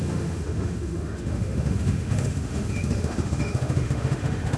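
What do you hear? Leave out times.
Street sound in a narrow town lane: a motorbike engine running as a steady low rumble.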